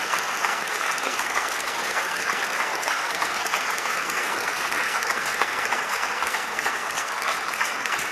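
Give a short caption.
Concert audience applauding: dense, even clapping that breaks out all at once and keeps up steadily.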